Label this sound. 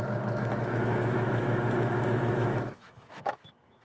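burnishing machine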